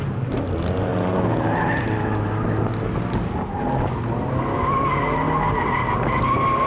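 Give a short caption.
A sports car's engine revving up and down as it is driven sideways through drifts, heard from inside the open cockpit.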